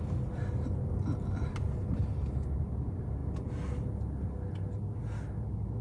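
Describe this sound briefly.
Car cabin noise while driving.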